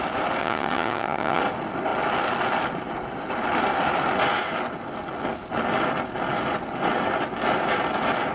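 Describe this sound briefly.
Gas brazing torch burning with a steady hissing rush while bronze rod is melted onto a cast iron piston to build it up oversize. The level dips slightly now and then, and steady tones run underneath.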